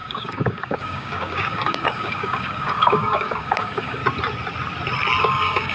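Light rain falling on the river and the wooden boat, with scattered small ticks and two sharp knocks, about two seconds apart, as fishing rods are handled in the boat.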